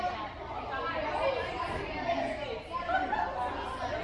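Indistinct chatter of many voices talking at once: cheerleaders and others milling about in a large gym hall.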